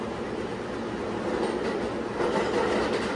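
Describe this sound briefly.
Bombardier R143 subway car running along the track, heard at the gangway between cars. A steady rumble of wheels and running gear.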